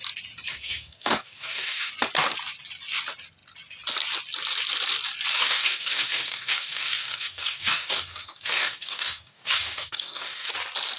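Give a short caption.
Clear plastic polybags around children's clothing sets crinkling and crackling as they are handled, in irregular bursts.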